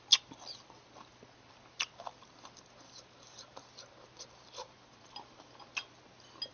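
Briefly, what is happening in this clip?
A person eating noodles, picked up close on a lapel microphone: chewing and slurping, with scattered sharp clicks of a spoon and chopsticks against a ceramic bowl.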